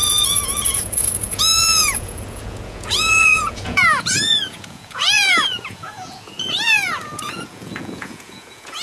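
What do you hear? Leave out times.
Young kittens meowing again and again.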